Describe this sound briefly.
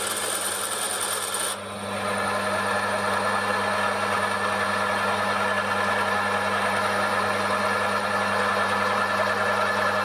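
Bench drill press running with a steady motor hum while a 5.7 mm twist drill cuts through a metal block.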